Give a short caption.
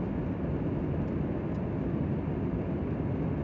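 Steady, even cabin noise of an airliner in flight at cruise altitude, heard from inside the cabin.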